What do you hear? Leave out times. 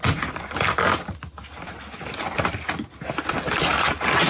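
Irregular clicks, taps and crinkly rustling of things being handled.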